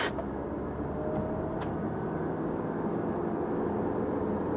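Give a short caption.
Inside the cabin of a 2005 Audi A4.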